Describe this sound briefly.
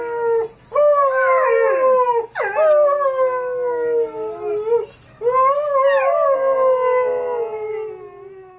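Yellow Labrador retriever howling: about eight long howls in a row, each sliding down in pitch, with short breaks between them.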